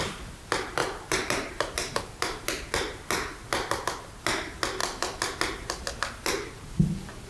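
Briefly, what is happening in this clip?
Chalk writing on a blackboard: a quick, uneven run of sharp taps and short scrapes as each stroke hits the board.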